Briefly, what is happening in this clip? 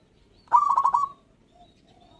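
Zebra dove (perkutut) cooing.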